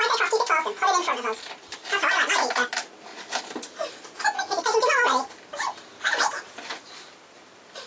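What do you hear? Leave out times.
Nonverbal voice sounds.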